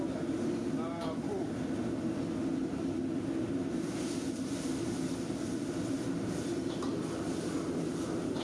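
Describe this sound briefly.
Restaurant gas wok burner running at full flame under a wok, a loud steady rushing noise, with a metal ladle knocking and scraping against the wok a few times.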